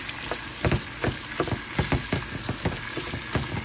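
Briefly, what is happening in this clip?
Rice sizzling as it fries in hot oil in a pan: a steady hiss broken by frequent, irregular sharp clicks.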